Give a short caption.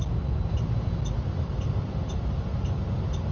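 MCI D4505 motorcoach heard from inside at highway speed: a steady low diesel engine drone and road noise.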